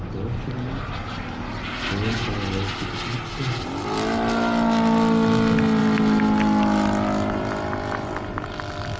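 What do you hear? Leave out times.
Engine and propeller of a large radio-controlled scale model Hawker Sea Fury in flight.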